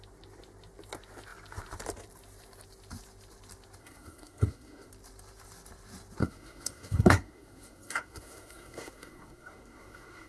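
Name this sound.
handling noise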